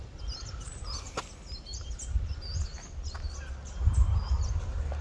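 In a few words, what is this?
birds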